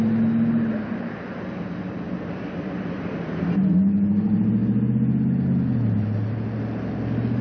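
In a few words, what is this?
fire truck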